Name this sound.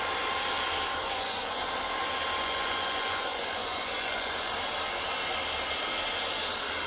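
hair dryer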